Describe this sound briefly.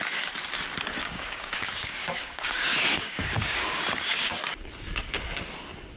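Ice hockey skates scraping and carving on the ice, with scattered sharp clacks of sticks and puck.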